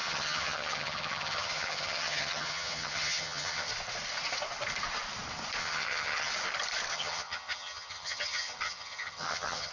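Wind rushing on a head-mounted action camera's microphone, with scattered clicks and knocks of rope and fittings as a small sailing boat is moored alongside a wooden quay. The low wind rumble falls away about three-quarters of the way through, leaving the knocks clearer.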